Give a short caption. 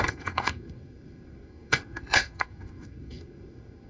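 Irregular sharp plastic clicks and snaps as a DJI Mini 2 drone is handled and its holder strap and protective tab are taken off.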